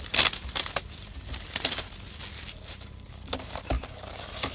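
Foil wrapper of a 2014 Bowman Jumbo baseball card pack crinkling and rustling as it is opened and the cards are handled. The rustles are busiest in the first second, then come as scattered short crinkles and taps.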